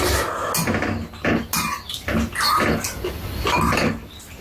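Metal forks and chopsticks clicking and scraping against bowls of noodle soup in a run of short, irregular clinks. Between the clinks there are eating noises as the noodles are slurped and chewed.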